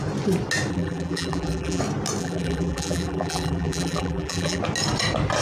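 Metal slotted spoon scraping and knocking against a glass bowl as thick raw-mango pulp is scraped out into a pot of hot water. It makes irregular sharp clinks and clicks, about one a second, over a soft background.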